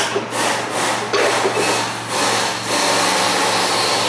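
Continuous rubbing and scraping, steadier from about a second in, over a steady low hum.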